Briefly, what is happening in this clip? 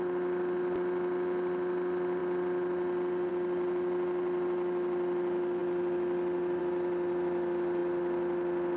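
Ultralight aircraft's engine and propeller running steadily at cruise, heard from inside the cockpit as one constant droning tone with overtones.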